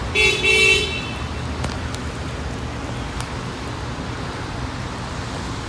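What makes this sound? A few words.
horn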